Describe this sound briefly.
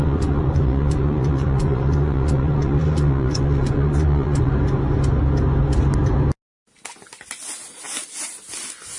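Steady road and engine noise inside a moving car's cabin, loud and strongest low down.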